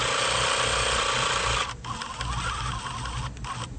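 Electric sewing machine running steadily, stitching a quarter-inch seam through fabric, then stopping about two seconds in.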